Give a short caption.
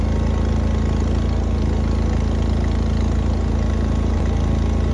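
Garden tractor engine running steadily.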